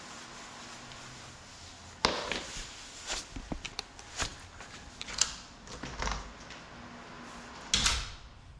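Footsteps and handling noises on a hard indoor floor: a sharp click about one and a half seconds in, a run of separate knocks and scuffs, and a louder clatter near the end as a door is reached.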